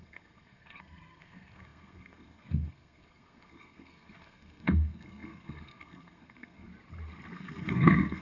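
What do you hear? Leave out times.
Paddles of a four-person racing canoe working the water.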